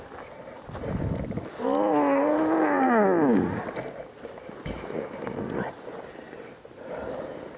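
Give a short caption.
A man breathing hard and grunting with strain while hauling a fallen dirt bike upright.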